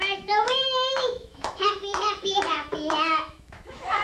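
A young child singing in a high voice, in short phrases with brief gaps, and a few sharp taps among the notes.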